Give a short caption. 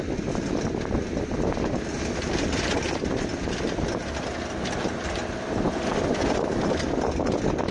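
Pickup truck driving over rough ground, heard from its open cargo bed: a steady run of engine and road noise with many small metallic rattles and knocks, as the bed's metal railings shake.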